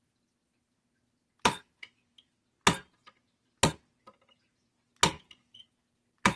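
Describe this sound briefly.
A small screwdriver hammer tapping a pin punch to drive out the cocking-lever pin of an HW30s air rifle.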